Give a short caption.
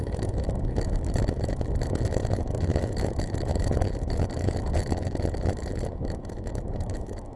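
City traffic heard from a moving bicycle: car engines running and road noise, with crackling wind buffet on the microphone.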